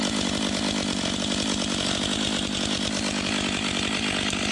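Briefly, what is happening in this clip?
Stihl MS 500i chainsaw, a fuel-injected two-stroke, running at high revs as it cuts through a tree trunk in a felling cut.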